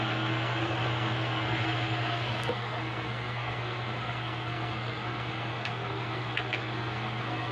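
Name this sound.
hum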